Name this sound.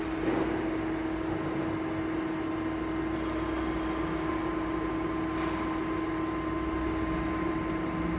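CNC lathe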